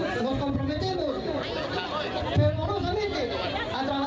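Speech: a man talking loudly into a handheld microphone, with other voices chattering around him.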